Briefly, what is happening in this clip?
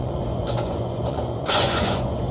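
Rooftop HVAC unit running with a steady low hum. It runs with a dead condenser fan motor and is overheating.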